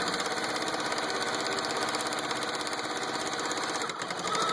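Domestic sewing machine (a Serenade) running a straight-stitch seam at steady speed: fast, even needle strokes that stop abruptly at the end.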